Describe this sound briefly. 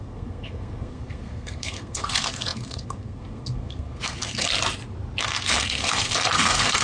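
Thin clear plastic bag crinkling and crackling as it is unwrapped from a round figure display base by hand. A few short crackles come first.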